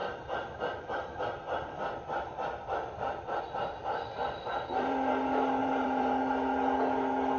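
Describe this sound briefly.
Sound system of an MTH Premier PS3 model of Union Pacific Big Boy 4014, chuffing in an even rhythm as the train runs.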